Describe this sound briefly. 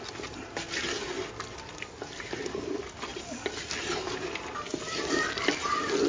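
Wooden spatula stirring chicken pieces through wet masala in a clay pot: irregular scraping against the pot, with clicks and wet sloshing of the liquid.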